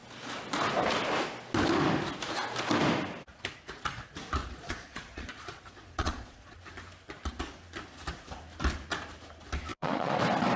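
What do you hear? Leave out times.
Karate training sounds: thuds and slaps of strikes and falls on pads and mats, mixed with bursts of children's voices and shouts.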